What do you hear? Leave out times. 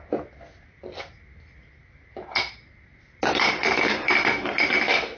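Wooden pieces of a marble chain-reaction construction set being handled, fitted together and set down on a wooden floor: irregular clicks, knocks and clatter with short pauses between.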